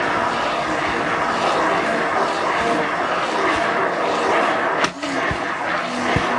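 Immersion blender running steadily, its blade churning a thick mayonnaise-based sauce in a small plastic bucket. The sound dips briefly about five seconds in.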